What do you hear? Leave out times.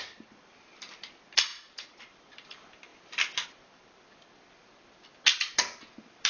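Home-built Lego gun with a rotating barrel wheel firing.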